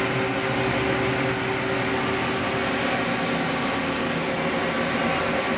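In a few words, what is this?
CNC lathe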